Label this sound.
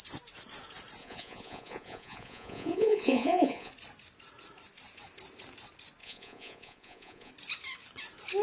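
finch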